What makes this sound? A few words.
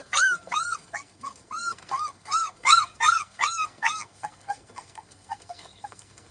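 puppy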